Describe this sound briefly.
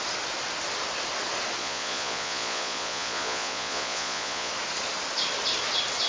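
Steady hiss throughout.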